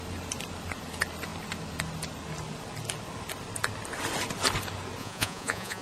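A cat chewing and nibbling a dried crab-stick treat: faint, irregular little clicks and crunches, with a slightly louder crunchy patch a little past halfway.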